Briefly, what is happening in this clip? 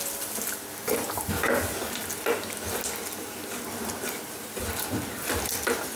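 Wooden spoon stirring thick tomato sauce in a stainless steel pot.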